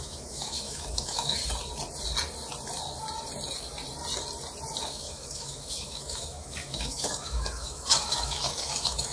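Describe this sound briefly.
Steel spoon stirring sugar and water in a stainless steel bowl, scraping and clinking irregularly against the bowl with the liquid swishing, as the sugar is dissolved into syrup.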